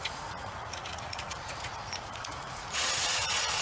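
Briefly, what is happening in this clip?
A few light handling clicks.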